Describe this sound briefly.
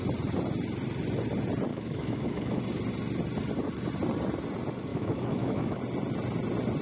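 Motorcycle running steadily while riding along, with a continuous rush of wind on the microphone.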